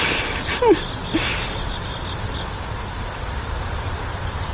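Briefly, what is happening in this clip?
A steady, high-pitched chorus of insects, with a low rumble beneath.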